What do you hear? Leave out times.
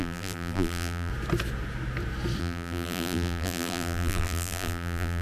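Hand-handling of an electric kettle's plastic handle as its parts are pressed and fitted together: scattered sharp plastic clicks and rubbing, the loudest a pair of clicks early on, over a steady low hum and a low handling rumble that swells and fades.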